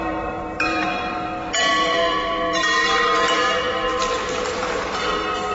KADOC Chapel, Frederik Lintsstraat, Leuven, Belgium - Celeste Boursier-Mougenot Clinamen installation
Sound installation "Clinamen" by French artist Celeste Boursier-Mougenot in the chapel of KADOC research centre. The installation was part of the program for the Hear Here festival.